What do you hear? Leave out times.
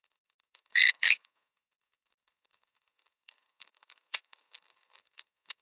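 Small plastic and metal laptop parts being handled and fitted by hand during reassembly: scattered light clicks, taps and rustling scrapes in short clusters.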